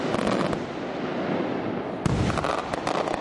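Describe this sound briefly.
Multibreak aerial firework shells bursting one after another in a dense, near-continuous barrage of bangs and crackling.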